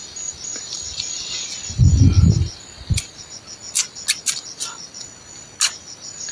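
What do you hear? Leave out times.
Insects chirping steadily in a high, fast pulse.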